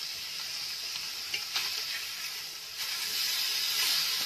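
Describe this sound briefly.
Marinated fish steaks sizzling as they shallow-fry in oil on a flat dosa tawa.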